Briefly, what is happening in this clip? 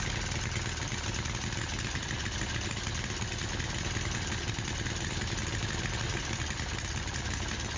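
Two small scratch-built Webster model engines, spark-ignited single-cylinder four-strokes, running steadily together while they are adjusted toward idle. Both are runners that still need fine tuning.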